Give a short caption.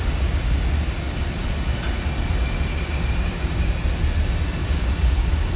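Car ferry under way, its engines and propellers running in a steady low rumble that carries up through the deck.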